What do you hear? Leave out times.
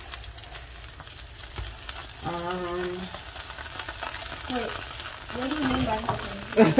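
Birria tacos frying in oil on an electric griddle: a steady sizzle, with occasional scrapes and taps of a plastic spatula.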